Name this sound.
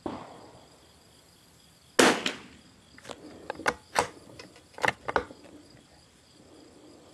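rifle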